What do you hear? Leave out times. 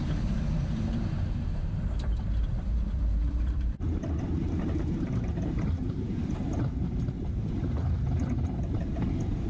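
Graham-Paige 612 vintage car's six-cylinder engine running as the car drives along a gravel road, with a steady heavy rumble of engine and road noise.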